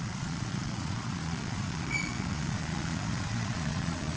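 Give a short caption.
Steady low rumble of outdoor background noise.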